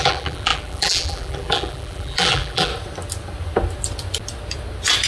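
Light, irregular clicks and taps of hands working zucchini scraps off a KitchenAid spiralizer attachment, about a dozen small knocks with gaps between them; the mixer motor is not running.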